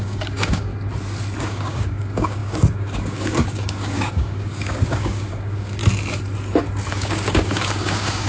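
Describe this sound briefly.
A utility knife slitting packing tape on a cardboard box: scattered clicks and taps of the blade and cardboard.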